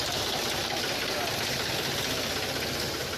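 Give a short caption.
An engine idling with a fast, even chugging, under overlapping indistinct voices.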